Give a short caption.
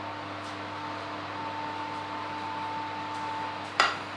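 Fan oven running with a steady hum and a thin whine.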